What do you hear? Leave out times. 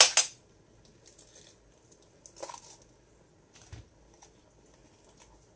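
Sporadic light clicks and clinks as red onions are peeled with a kitchen knife.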